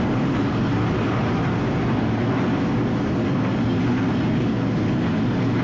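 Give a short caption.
Passenger train coaches rolling past at close range, a steady rumble of steel wheels on the rails.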